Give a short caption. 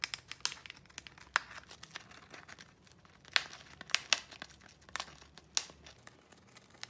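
Foil tea sachet crinkling and crackling in irregular sharp bursts as a rosy-faced lovebird bites and tugs at its edge to tear it open.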